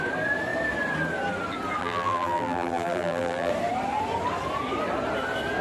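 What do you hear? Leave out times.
A siren wailing.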